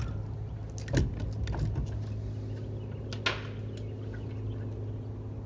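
Light knocks and taps on a fishing boat, the sharpest about three seconds in, over a steady low hum.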